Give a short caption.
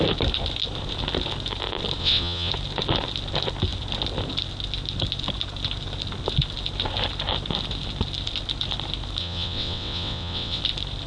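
Underwater ambience recorded at the camera: a steady crackle of scattered sharp clicks over a faint hiss.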